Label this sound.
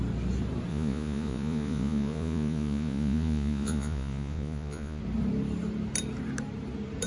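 spoon and bowl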